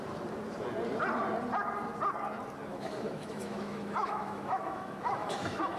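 German Shepherd barking at a helper in the blind, the hold-and-bark of a Schutzhund protection exercise. Two or three barks come about one and a half seconds in, then four quicker ones near the end.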